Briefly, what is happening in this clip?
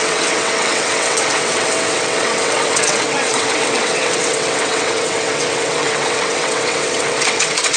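Index 25 automatic lathe running, turning 303 stainless steel under a flood of cutting oil: a steady mechanical clatter with a constant whine.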